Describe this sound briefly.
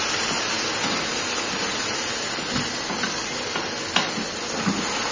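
Cooked rice frying in a pan with a steady sizzle, while a metal spoon stirs and scrapes it with scattered clicks against the pan.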